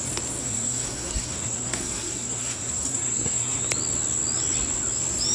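Outdoor rural ambience: a steady, high-pitched insect trill with a few short, faint bird chirps in the second half.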